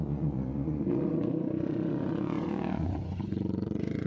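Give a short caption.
Superbike racing motorcycle engine revving hard as the bike passes by several times, its pitch rising and falling with the throttle and each pass.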